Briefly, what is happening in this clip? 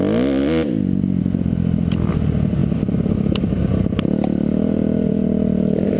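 Dirt bike engine running under way, its pitch rising and falling with the throttle.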